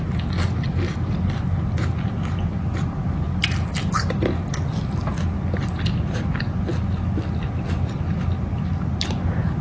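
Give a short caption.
Close-miked chewing and mouth sounds of someone eating mapo tofu with rice, with scattered short sharp clicks, a few louder than the rest, over a steady low hum.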